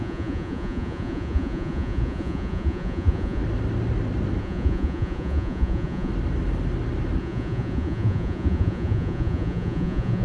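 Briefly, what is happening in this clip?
Road and engine noise inside a moving car: a steady low rumble.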